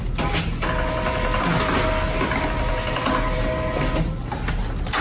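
Desktop label printer feeding out a barcode label, its motor running with a steady whine for about three and a half seconds, with a couple of clicks along the way.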